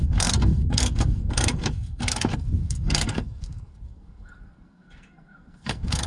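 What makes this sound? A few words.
ratchet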